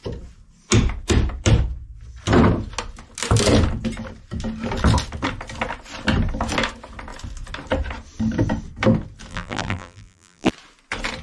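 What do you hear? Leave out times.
Demolition of a wooden boat's cabin joinery: a long run of sharp knocks, thuds and cracks as panels and trim are struck, pried and wrenched loose, some blows in quick runs and some spaced out.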